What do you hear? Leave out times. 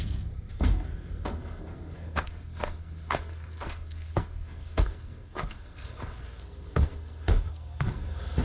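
Footsteps and a run of irregular thuds and knocks as boxes of junk are carried down the stairs of an old house and out to a steel dumpster bin.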